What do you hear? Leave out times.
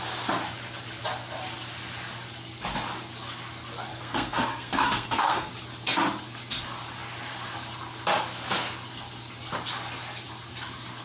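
A long-handled broom scrubbing a wet tiled floor: irregular swishing strokes with sharp knocks and clatters, over a steady low hum.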